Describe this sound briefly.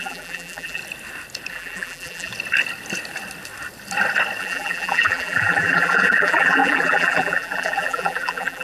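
Underwater ambience picked up by a submerged camera.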